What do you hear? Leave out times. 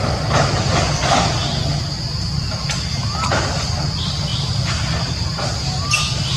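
Forest ambience: a steady high-pitched insect drone over a low constant rumble, broken by scattered short clicks and a few brief chirps.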